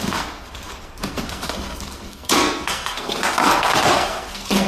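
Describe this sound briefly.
Cardboard and bubble-wrap packaging being cut open with a knife and pulled away by hand: irregular spells of rustling, crinkling and tearing.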